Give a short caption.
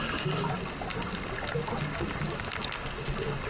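Scuba diver breathing through a regulator underwater.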